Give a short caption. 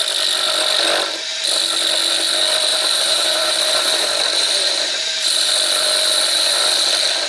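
A turning tool cutting a spinning piece of carrot wood on a wood lathe: a continuous shearing hiss over the lathe's steady hum, broken by a few short gaps as the tool comes off the wood.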